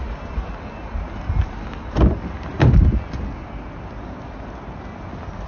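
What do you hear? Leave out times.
Car doors of a Mercedes-Benz E-Class saloon being handled.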